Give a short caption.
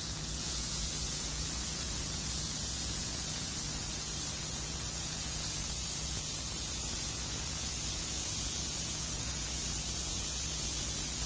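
DeWalt 3800 psi pressure washer's turbo nozzle blasting water onto concrete: a loud, steady spray hiss. The washer's engine hums steadily underneath.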